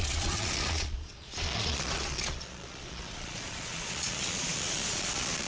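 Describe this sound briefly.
Sliding glass door panels of an aluminium cabinet rolled along their tracks, rumbling in three pushes.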